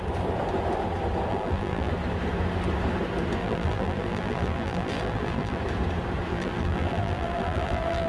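Hamburg U-Bahn DT3-E train running on the rails, heard from the driver's cab: a steady rumble of wheels on track under a low, even hum. A higher steady tone comes in about seven and a half seconds in.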